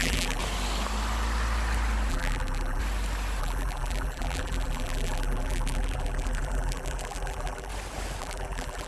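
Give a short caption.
Steady hiss of tyres on a rain-soaked road over a low rumble, with oncoming vehicles swishing past on the wet asphalt.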